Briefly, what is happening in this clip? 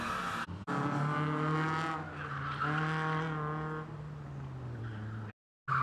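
Cars driven hard through an autocross course: engine notes rising and falling with the throttle and tires squealing through the turns.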